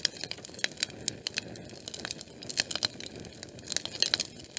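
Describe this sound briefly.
Fire crackling: dense, irregular pops and snaps over a steady noisy hiss.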